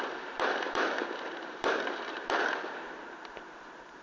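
Aerial fireworks bursting: five sharp bangs in quick, uneven succession over the first two and a half seconds, each dying away in a short echo, then quieter.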